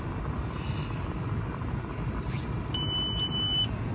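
Steady low rumble inside a car's cabin. About three seconds in, a single steady high-pitched beep lasts just under a second.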